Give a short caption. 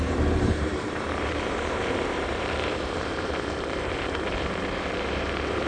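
Honda motor scooter engine running at a steady cruise, mixed with wind and road noise from riding.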